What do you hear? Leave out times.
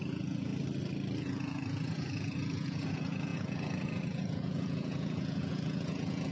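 A small engine running steadily with a steady hum.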